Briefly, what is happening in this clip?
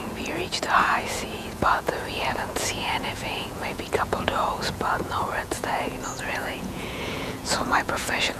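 Whispered speech: a person talking in a low whisper, continuing throughout.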